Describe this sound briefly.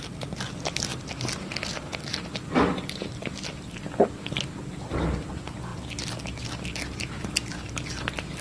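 A Chihuahua chewing a crunchy treat.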